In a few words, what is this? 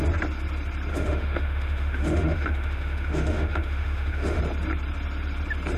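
engine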